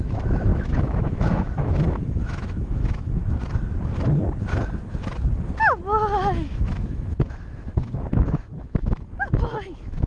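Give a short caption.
A horse cantering on grass, its hoofbeats in a steady rhythm heard from the rider's head-mounted camera.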